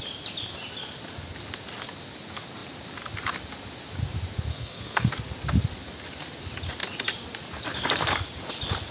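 Steady high-pitched insect chorus, with scattered light crackles and a few low thuds from dry leaves and sticks being walked on and handled. The sound drops out briefly near the end.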